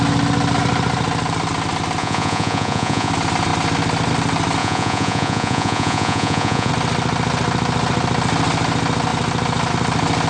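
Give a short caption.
Engine of a welding generator set running steadily.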